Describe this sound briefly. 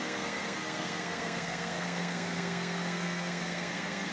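Steady roar of a fast-flowing, flooded mountain river in white-water rapids.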